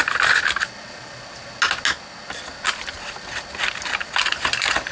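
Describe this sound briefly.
Irregular small clicks, taps and scrapes of a DAB radio's plastic case and inner parts being handled and taken apart, with a screwdriver working on small screws.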